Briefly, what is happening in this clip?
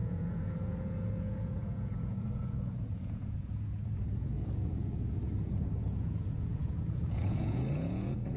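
Car engine running under load, its pitch rising and falling as it revs up and eases off.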